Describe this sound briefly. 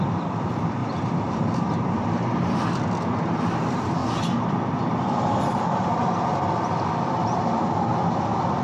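Steady rumble of a moving road vehicle: engine and tyre noise running without a break.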